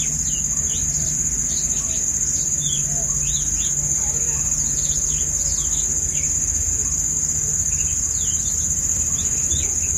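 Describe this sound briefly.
Outdoor nature ambience: insects droning in one steady high-pitched tone, with small birds chirping in many short calls throughout.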